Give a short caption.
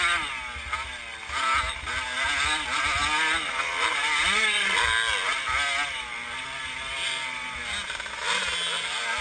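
Motocross dirt bike engine revving up and down again and again as it is ridden hard, heard from a helmet camera with wind buffeting the microphone.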